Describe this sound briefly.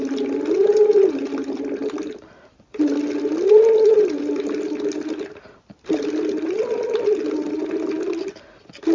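A singer phonating through a straw into a cup of water, the voice buzzing with bubbling water, in a vocal warm-up. About eight short phrases are split by quick breaths. Each phrase slides up and back down in pitch, and each starts a step higher than the one before.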